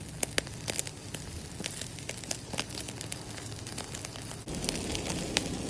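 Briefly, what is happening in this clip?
Meat sizzling on a wire mesh grill over glowing charcoal, with frequent sharp crackles and pops.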